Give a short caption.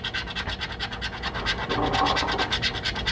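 A coin scratching the coating off a paper scratch-off lottery ticket in quick, even back-and-forth strokes.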